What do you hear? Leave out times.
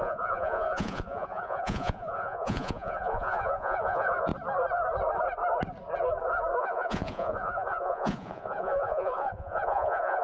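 Large flock of geese honking without a break, a dense overlapping chorus of many birds, with a few sharp clicks or knocks scattered through it.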